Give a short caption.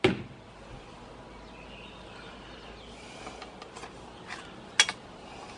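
Compound bow shot: a loud snap of the string as the arrow is loosed.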